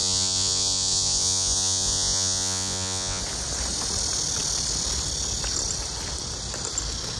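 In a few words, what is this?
cicadas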